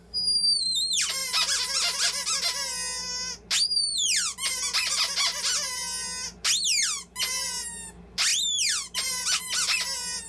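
Rubber lion squeaky toy squeezed over and over, giving a run of high squeals that each slide down in pitch, in bursts with short gaps between them.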